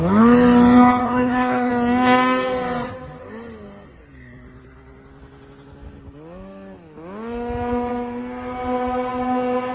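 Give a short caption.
Polaris snowmobile engine revving hard and backing off again and again, its pitch rising and falling with each burst of throttle.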